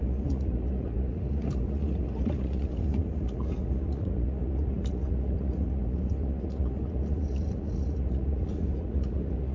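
Steady low rumble inside a car's cabin, with faint scattered clicks from a sandwich being handled and eaten.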